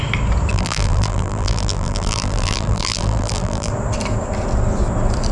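Clothing rustling and scraping against a body-worn camera's microphone as the wearer crouches and moves his arms, with scattered sharp clicks and a steady low rumble.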